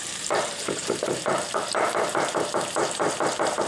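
Chef's knife rapidly chopping garlic on a wooden cutting board, starting about half a second in at roughly six even chops a second, over a steady sizzle of bacon frying in a skillet.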